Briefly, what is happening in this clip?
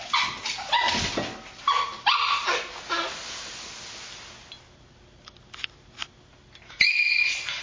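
Puppy whining and yipping over and over in short, high cries that slide up and down, with scattered clicks and knocks in between.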